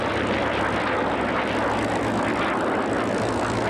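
A P-47D Thunderbolt, a P-51D Mustang and an F-35A Lightning II flying past in formation. The steady drone is the piston engines and propellers of the two warbirds (the P-47's Pratt & Whitney R-2800 radial and the Mustang's Merlin V12), mixed with the F-35's jet. It is loud and even, with a brief dip just before the end.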